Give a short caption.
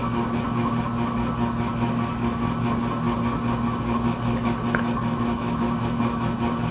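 A steady low hum with a faint hiss, unchanging throughout, like a fan or appliance running in a small room.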